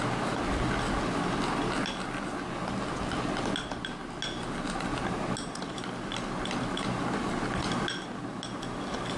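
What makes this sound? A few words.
spoon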